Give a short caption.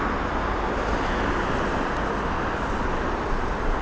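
Steady outdoor rumble: an even wash of distant noise with no distinct events.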